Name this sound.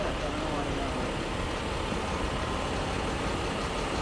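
truck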